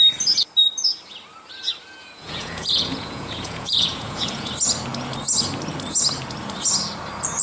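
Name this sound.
birds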